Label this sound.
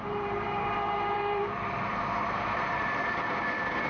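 train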